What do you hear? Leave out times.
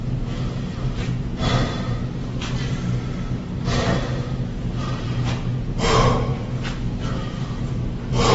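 A man breathing hard after a high-intensity exercise interval.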